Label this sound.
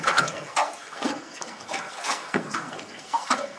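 fish handling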